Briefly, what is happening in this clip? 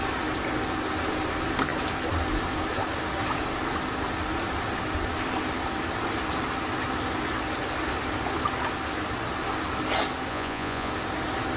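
Water sloshing and splashing as a koi is handled and turned on its side in a shallow tub.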